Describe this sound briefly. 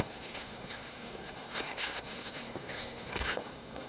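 Trading cards handled in cotton-gloved hands.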